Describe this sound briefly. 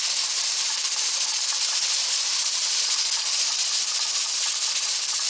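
Pressure canner's weighted regulator rocking steadily on the vent pipe, letting out a continuous hiss of steam: the sign that the canner has come up to pressure.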